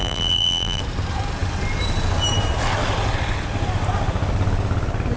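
Motorcycle engine idling steadily with a low rumble amid street traffic, with a short, high-pitched beep about half a second in.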